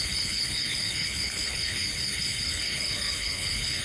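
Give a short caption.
Insects chirring steadily in a fast, high-pitched pulsing trill.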